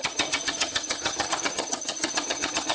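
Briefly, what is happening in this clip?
A few clicks of tooling being handled.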